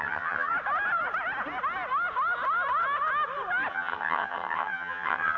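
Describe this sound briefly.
Several high-pitched voices laughing together in a continuous run of quick rising-and-falling laughs, following a joke's punchline.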